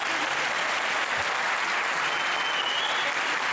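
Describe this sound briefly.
A large audience applauding steadily, dense and unbroken.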